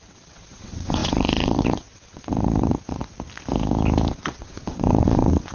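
Kitten purring close to the microphone, starting about half a second in and coming in stretches broken by short pauses.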